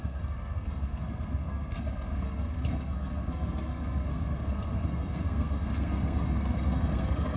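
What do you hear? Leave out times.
English Electric V12 diesel engine of a Class 37 locomotive hauling a train, its steady engine note growing gradually louder as it approaches, ending in a short blast of the locomotive's horn.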